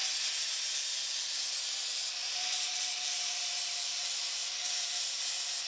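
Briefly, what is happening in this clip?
Power sander working on car bodywork.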